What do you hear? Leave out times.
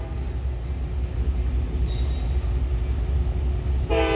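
Freight locomotive air horn sounding the grade-crossing signal: two long blasts, one short and a final long one, the warning of a train approaching a road crossing. A steady low rumble of the train runs beneath.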